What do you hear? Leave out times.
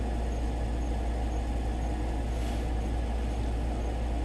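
A steady low hum of background room noise.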